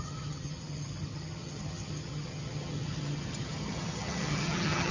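A motor vehicle's engine running steadily, growing louder toward the end as it draws near.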